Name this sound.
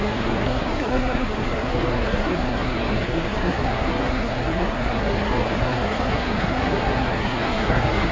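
ship horn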